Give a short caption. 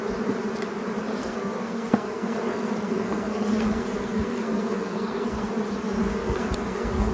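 Honeybee colony buzzing.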